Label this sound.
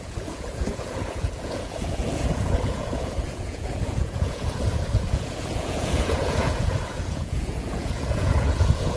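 ocean waves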